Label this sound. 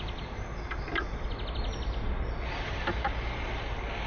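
casting flask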